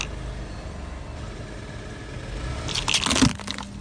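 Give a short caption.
A car tyre rolls onto a small plastic USB desk fan on asphalt, and the fan's plastic cage and stand crack and crunch under the weight.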